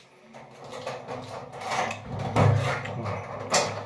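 A person eating a sour gummy candy: chewing and mouth noises with light handling rustles, and a sharp click about three and a half seconds in.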